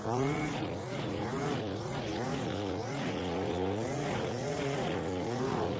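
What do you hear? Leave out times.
Two-stroke ECHO string trimmer running at high speed while cutting thick grass, its engine pitch rising and falling continually.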